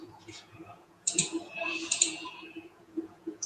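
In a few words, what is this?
clicking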